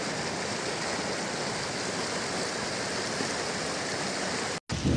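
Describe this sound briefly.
Sindh River rapids rushing steadily over boulders.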